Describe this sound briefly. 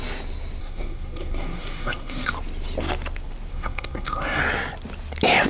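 Close-miked chewing of a mouthful of cabbage roll casserole, with wet mouth sounds and many small clicks and smacks.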